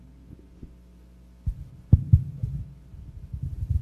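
Microphone handling noise over a faint steady hum: a few light clicks, then from a little before halfway a run of low thumps and rumbles as the microphone is picked up and handled, the loudest knock just past halfway.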